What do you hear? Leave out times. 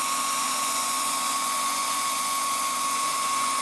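Gas-turbine engine and rotors of a large radio-controlled Sikorsky S-64 Skycrane scale model helicopter: a steady high whine over a rushing hiss.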